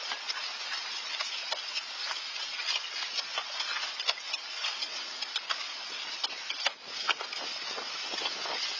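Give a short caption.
Hailstorm: hailstones pelting down in a dense, steady hiss packed with countless sharp clicking impacts, heard through a Nest security camera's microphone.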